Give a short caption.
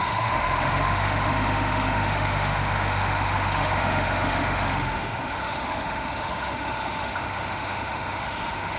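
Heavy truck's diesel engine running steadily as a B-double (Superlink) rig manoeuvres in reverse, its level stepping up and down several times.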